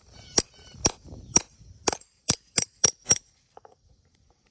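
Hammer striking a steel grommet-setting punch, about nine sharp blows with a brief metallic ring, coming faster toward the end. The punch is flaring and curling a grommet over its washer through a vinyl billboard tarp, set on a wood block.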